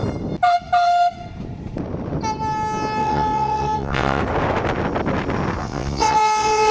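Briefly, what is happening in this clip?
Italian train horns sounding again and again: clusters of short toots and several longer blasts.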